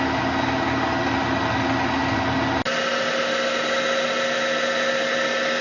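Vertical milling machine running, its end mill cutting a shallow keyway slot into a steel steering shaft: a steady machine whine with several fixed tones. The pitch shifts abruptly about two and a half seconds in, and the sound cuts off just before the end.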